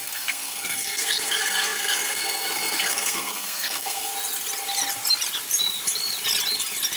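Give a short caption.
Silk reeling machine running, its rotating reels and spindles squeaking as raw silk winds onto them: many short high squeaks over a steady faint whine.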